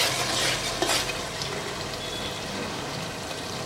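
Thick onion masala frying in ghee in an aluminium pot, a spatula scraping through it for about the first second, then a steady sizzle with small pops. The masala is fully cooked down, with the ghee separating and floating around it.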